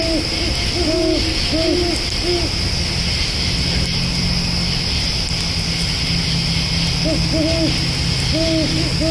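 An owl hooting in two runs of short, quickly repeated hoots, the second run beginning past the middle, over a steady high chirring of grasshoppers and a few faint crackles of a campfire.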